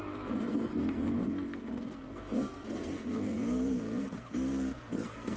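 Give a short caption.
Two-stroke dirt bike engine revving up and down as it is ridden, its pitch rising and falling over and over, with short drops where the throttle is closed.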